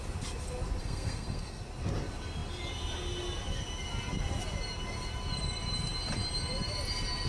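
Passenger train coaches rolling slowly over the track with a low rumble; from about two and a half seconds in, a high steady wheel squeal joins in and holds to the end.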